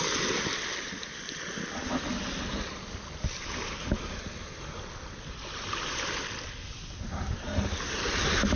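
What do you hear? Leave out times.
Small waves breaking and washing over a pebble beach, with wind buffeting the microphone in gusts.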